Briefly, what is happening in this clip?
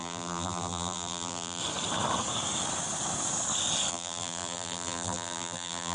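Small live-steam garden-railway locomotive hissing steadily as its cab controls are worked.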